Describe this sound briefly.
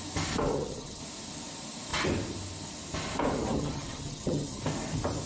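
Irregular sharp metallic knocks and clanks, about ten of them, some ringing briefly, over a steady hiss, from work on the steel arch frame of a refractory brick lining machine inside a cement kiln.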